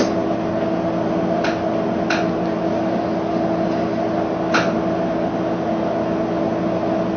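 Steady humming room tone with a held pitch, like a fan or appliance running, and a few faint clicks.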